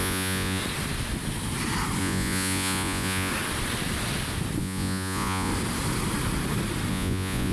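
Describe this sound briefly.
Heavy Mediterranean surf breaking on the beach.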